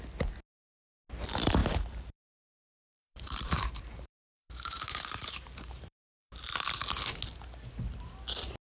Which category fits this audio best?
Sound effects > Human sounds and actions